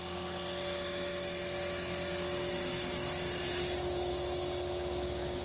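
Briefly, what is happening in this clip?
Align T-Rex 450 XL electric RC helicopter flying, its motor whine and rotor blades running steadily at a constant pitch.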